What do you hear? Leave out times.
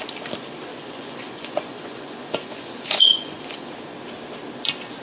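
Wet locs being squeezed and worked by hand in a stainless steel bowl of vinegar and baking soda solution: scattered small squishes and splashes.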